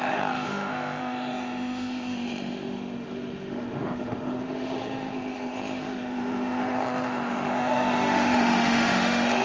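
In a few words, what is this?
kart engine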